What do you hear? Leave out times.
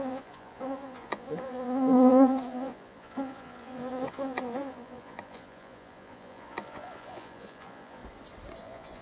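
A flying insect buzzing close by.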